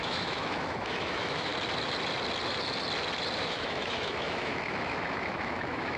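Car driving along a winding country road, heard from inside the car: steady engine and tyre noise with no sudden events. A faint higher-pitched hiss fades out about two-thirds of the way through.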